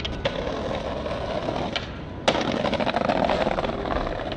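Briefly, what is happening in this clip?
Skateboard on stone paving: a few light clacks.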